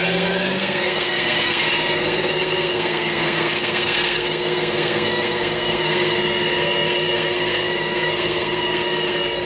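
Tractor engine running steadily at a constant speed.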